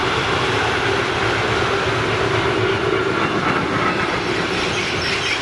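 Train passing, its wheels rolling steadily on the rails with a constant hum, and a few short high chirps near the end.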